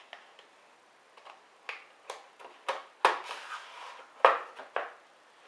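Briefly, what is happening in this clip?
Cardboard knife box being opened by hand: a string of irregular taps, clicks and knocks of the packaging on a wooden tabletop, with stretches of scraping and rustling as the wooden inner box is slid out of its cardboard sleeve.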